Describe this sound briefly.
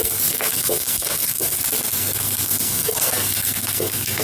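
Chopped garlic sizzling and crackling in hot oil in a non-stick pan alongside pieces of boiled egg white, with occasional short knocks from a wooden spatula stirring the pan.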